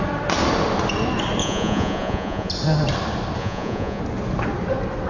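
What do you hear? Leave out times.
Badminton doubles play on a hardwood gym court: sharp racket strikes on the shuttlecock and short, high sneaker squeaks on the floor.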